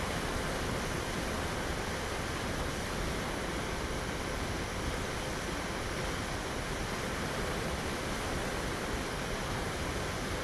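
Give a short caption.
Model seaplane's motor and propeller running steadily at high power in flight, under a loud rush of wind over the onboard microphone.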